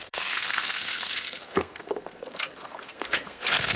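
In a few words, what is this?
water pump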